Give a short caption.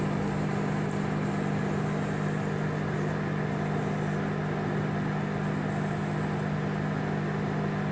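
Samsung microwave oven running, a steady low hum.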